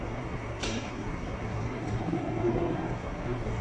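The jet boat's automobile engine, taken from a 1974 Oldsmobile Cutlass, running steadily at idle. A sharp click comes about half a second in.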